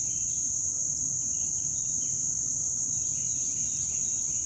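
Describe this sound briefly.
Daytime insect chorus: a steady, unbroken high-pitched drone of crickets or cicadas.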